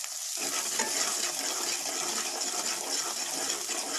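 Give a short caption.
Onion-and-spice masala sizzling in hot oil in a metal kadai while a metal ladle stirs and scrapes through it, the bhuna stage of frying the masala.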